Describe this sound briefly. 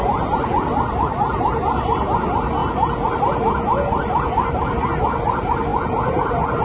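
Police vehicle siren in a fast yelp.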